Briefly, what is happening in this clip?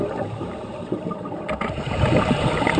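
Scuba diver's regulator breathing heard underwater.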